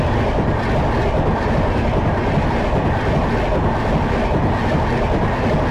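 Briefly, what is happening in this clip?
Indian Railways LHB passenger coaches passing close by at speed: loud, steady rolling noise of steel wheels on rail with a clatter over the rail joints.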